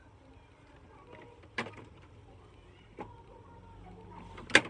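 Plastic lid of an Xtreme sandwich maker being unlatched and swung open: three separate sharp clacks, the loudest near the end.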